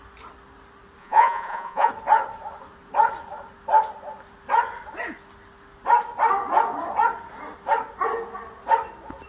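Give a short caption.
Small dog barking over and over at a cat perched out of reach.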